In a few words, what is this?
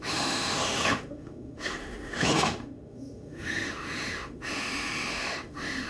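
RC car motor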